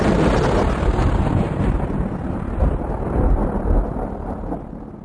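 Rolling thunder: one long, deep rumble that starts loud and slowly fades away toward the end.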